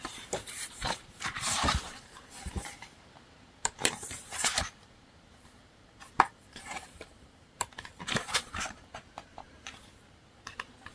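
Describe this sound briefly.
Glossy photobook pages being turned and handled.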